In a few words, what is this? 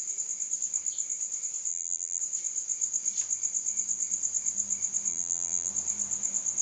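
insect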